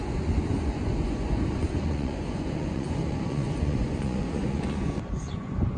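Outdoor background noise: a low, unsteady rumble. Near the end it changes abruptly, the hiss thins, and a few faint high chirps come in.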